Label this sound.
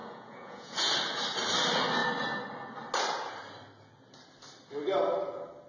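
person breathing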